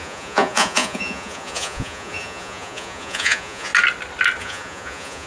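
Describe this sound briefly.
Hands working food in earthenware bowls: scattered sharp taps and knocks against the clay.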